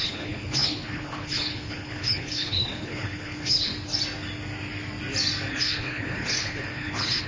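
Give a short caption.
A small bird chirping over and over.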